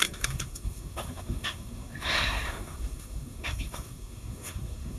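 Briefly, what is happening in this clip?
Pencil scratching on paper in short, irregular strokes while sketching.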